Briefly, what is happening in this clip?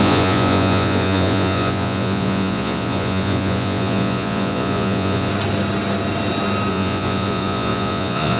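UH-1Y Venom helicopters running on the ground: steady turbine whine over rotor noise. The sound shifts abruptly in level and pitch several times.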